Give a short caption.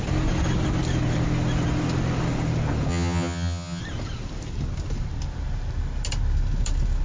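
Ford Explorer Sport Trac's engine pulling the truck over a rough dirt track, its note rising and falling again and again as the throttle is worked, with tyre and wind rumble on a microphone mounted outside on the truck's body and a few sharp ticks from debris.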